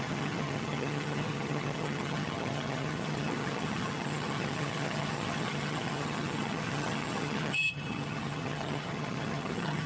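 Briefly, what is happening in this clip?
Six-wheel dump truck's diesel engine running loaded with soil, a steady rough engine noise.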